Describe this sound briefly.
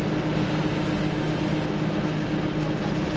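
Scania DSC9 diesel engine of a Scania L94UB bus, heard from inside the passenger saloon, running with a steady drone that holds one pitch throughout, over road and cabin noise.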